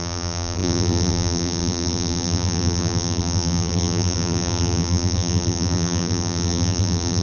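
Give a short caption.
Steady high-pitched insect chorus of summer outdoors.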